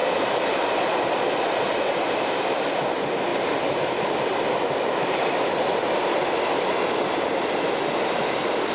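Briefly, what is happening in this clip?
Freight train of container and swap-body wagons rolling past at speed: a steady rumble of wheels on rails with a clickety-clack.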